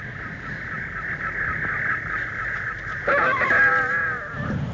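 Animal calls, a few wavering cries about three seconds in, over a steady high-pitched hum.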